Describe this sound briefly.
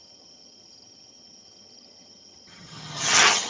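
Firework rockets going off.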